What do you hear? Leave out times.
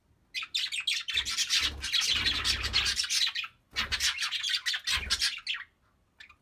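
Cockatiels chirping and squawking in short bursts.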